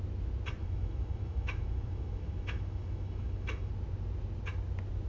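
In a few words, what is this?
ticking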